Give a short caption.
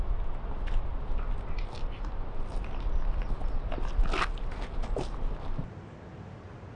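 Footsteps scuffing and clothing and a canvas bag rustling on a dirt and leaf trail.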